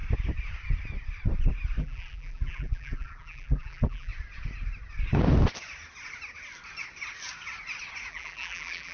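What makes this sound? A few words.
bird flock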